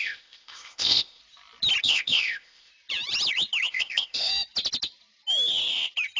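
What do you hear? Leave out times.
Asian pied starling (jalak suren) singing hard: a long, continuous run of rapid chattering clicks mixed with slurred, gliding whistles.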